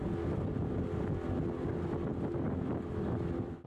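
A motor running steadily with a constant hum under loud rushing noise, cutting off just before the end.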